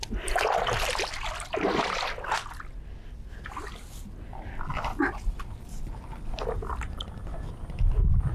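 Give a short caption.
Shallow river water splashing and sloshing as a person wades through it in a couple of bursts.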